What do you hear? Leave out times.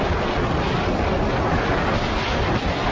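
Steady wind noise buffeting the microphone over go-kart running noise, with no clear engine pitch standing out.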